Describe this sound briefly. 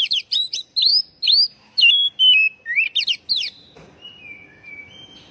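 Oriental magpie-robin (kacer) singing.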